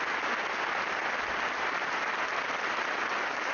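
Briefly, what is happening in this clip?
Audience applauding steadily after a choral concert, sustained clapping from a large crowd.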